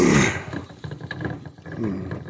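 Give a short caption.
Plastic hamster wheel rattling steadily as the hamster runs.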